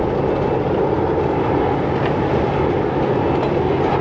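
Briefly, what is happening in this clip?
Boat engine running steadily at low speed as the boat manoeuvres toward the dock, a low even hum over a wash of background noise.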